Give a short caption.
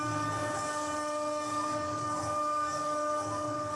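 CNC engraving machine's spindle running with a steady whine while a small cutter engraves a marble slab, with a fluctuating hiss from the cutting above it.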